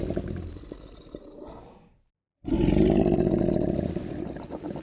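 Crocodile growling: two long, deep, rough calls. The first fades out about two seconds in and cuts to sudden silence. The second starts abruptly a moment later and slowly tapers off.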